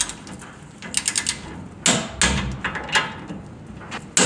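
Socket wrench ratcheting as it tightens the drag link adjuster clamp nuts on a Jeep's steering linkage: short runs of quick ratchet ticks and a few single sharp clicks.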